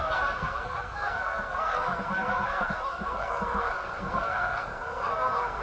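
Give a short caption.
A flock of geese honking in flight, many calls overlapping in a continuous chorus.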